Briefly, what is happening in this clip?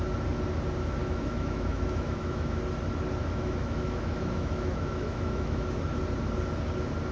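Inside a city bus on the move: a steady low drone of engine and road noise, with a constant thin whine held at one pitch over it.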